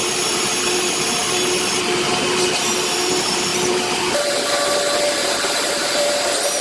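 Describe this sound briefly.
Cordless drill driving a large bit into a plum-wood log, a steady motor whine with the cutting noise of the bit chewing out shavings.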